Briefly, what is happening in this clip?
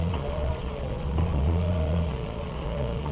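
Suzuki Jimny's engine crawling over a rough dirt track, its pitch wavering up and down as the throttle is worked.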